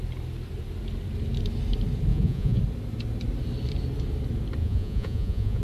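Car driving on a snow-covered road, heard from inside: a steady low rumble of engine and tyres that swells a little a couple of seconds in, with a few faint ticks.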